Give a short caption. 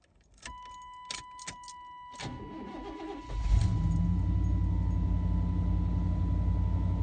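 Keys rattling and clicking in the ignition.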